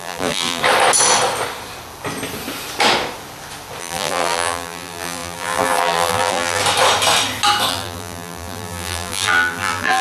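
Metal clanks and clinks as a steel flywheel is handled and set against the engine's adapter plate and crankshaft: several separate knocks spread through, with a couple of brief ringing clanks near the end.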